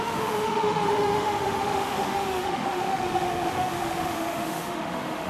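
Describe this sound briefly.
A Nagoya subway N3000-series electric train pulls into an underground platform and brakes.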